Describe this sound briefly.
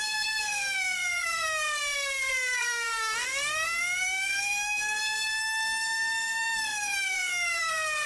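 Old-model S0 electric motor siren wailing.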